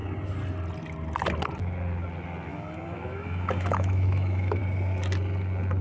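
A boat engine idling with a steady low hum, broken by a few sharp clicks or knocks.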